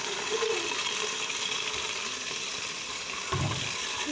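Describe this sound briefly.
Insects frying in a covered frying pan on a gas stove: a steady sizzle.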